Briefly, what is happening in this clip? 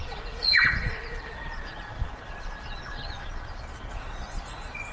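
Mixed birdsong of several species, chirps and whistles over a steady background hiss.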